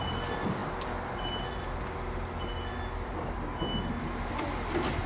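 NIR CAF 4000 class diesel multiple unit running at the platform: a steady low rumble from its underfloor diesel engines, with a few brief high-pitched tones over it.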